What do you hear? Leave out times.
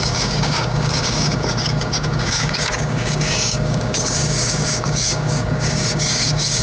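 Hands rubbing and pressing over a folded sheet of paper to press glued paper pieces flat, a faint dry rubbing in a run of short repeated strokes.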